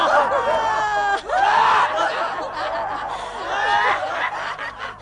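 A group of people laughing derisively, several voices at once.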